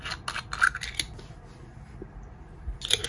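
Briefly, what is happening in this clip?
Metal twist cap of a small glass drink bottle being unscrewed by hand: a run of sharp clicks and crackles as the seal breaks and the cap turns.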